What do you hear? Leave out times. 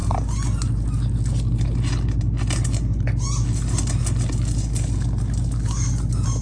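A Rottweiler puppy eating dry kibble from a stainless steel bowl: rapid, irregular crunching and the clicking of kibble against the metal bowl, over a steady low hum.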